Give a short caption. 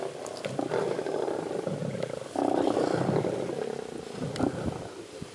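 A pride of lions growling in irregular, overlapping bouts while feeding together on a buffalo carcass.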